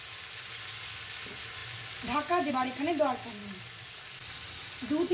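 Yardlong beans sizzling steadily in hot vegetable oil in a nonstick frying pan over a medium-to-high gas flame, softening as they fry, with a spatula stirring them now and then.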